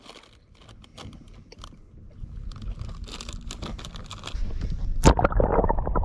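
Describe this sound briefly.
Someone chewing a bread roll close to the microphone, with soft crunching bites that grow louder.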